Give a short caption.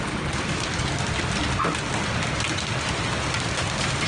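A hailstorm with heavy rain pouring steadily onto pavement, lawn and parked cars, and scattered sharp ticks of hailstones striking.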